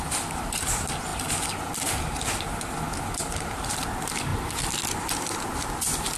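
Plastic toys clicking and clattering as a hand rummages through a pile of toy vehicles and building blocks, in many short irregular clicks over a low handling rumble.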